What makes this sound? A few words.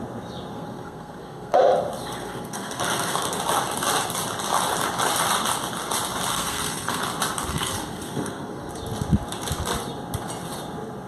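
foil packet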